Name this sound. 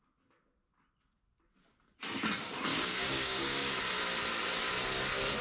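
cordless drill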